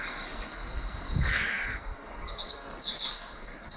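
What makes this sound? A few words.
birds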